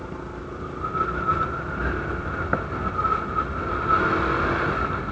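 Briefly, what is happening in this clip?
Honda Wave 125's single-cylinder four-stroke engine running with road noise while riding along a narrow street, with a steady whine over a low hum.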